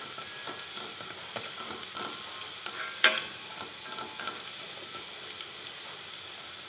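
Minced garlic sizzling in hot cooking oil in a stainless steel pot, stirred with wooden chopsticks that click against the metal, with one louder click about halfway through. The garlic is being fried until fragrant.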